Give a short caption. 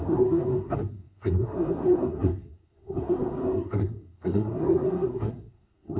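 Samsung washing machine in its wash cycle.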